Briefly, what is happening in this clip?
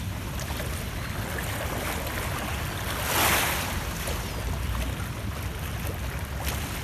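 Small lake waves lapping and washing over shoreline rocks: a steady wash of water.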